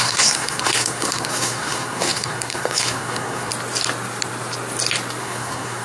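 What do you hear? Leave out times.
Green iguana biting and chewing leafy salad greens: faint crisp crunches and clicks of leaves being torn and chewed.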